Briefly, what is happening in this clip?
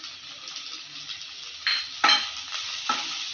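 Drumstick (moringa) leaves and onion frying with a steady sizzle in a nonstick kadai.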